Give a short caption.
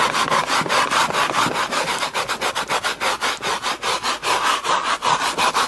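Plastic bristle brush head of a Woolite Insta Clean carpet stain-remover bottle scrubbing back and forth on shaggy carpet, working the cleaner into a stain.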